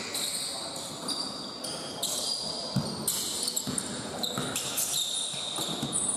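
Indoor court game in a gym: sneakers squeaking on the floor and a ball bouncing, with players' voices and the hall's echo.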